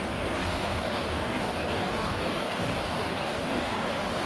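Mountain river water rushing over boulders in small cascades, a loud, steady, even rush.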